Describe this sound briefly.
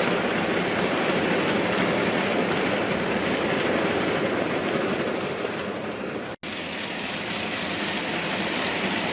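Model train of HAA merry-go-round coal hopper wagons running along the layout's track: a steady rolling rumble of wagon wheels on rail.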